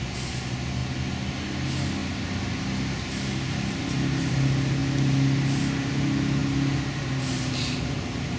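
A low, engine-like motor hum that grows louder through the middle and eases off toward the end.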